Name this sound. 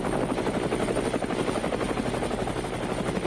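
rotor aircraft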